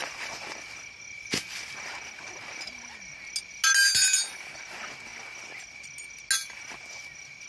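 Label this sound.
tent pegs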